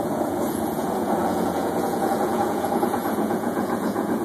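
Stratasys uPrint 3D printer running while it prints, a steady mechanical whir.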